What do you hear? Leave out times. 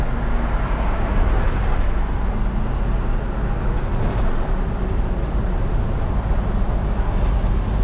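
Cab interior of a Dennis Eagle refuse truck under way: its Volvo six-cylinder turbo diesel running with a steady low rumble under road and cab noise.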